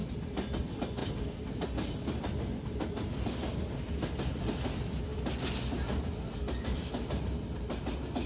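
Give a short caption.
Freight train of open-top gondola wagons rolling past at close range: a steady, loud rumble of steel wheels on rail with a rapid, continuous clicking of wheelsets over the track.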